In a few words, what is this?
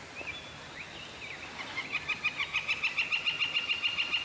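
bird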